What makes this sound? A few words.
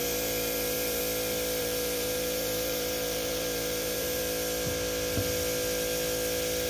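spray gun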